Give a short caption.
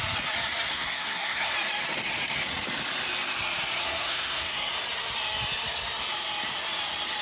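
Battery-powered toy ride-on motorcycle driving along, its electric motor and gears giving a steady, slightly wavering whine as its plastic wheels roll over wet pavement.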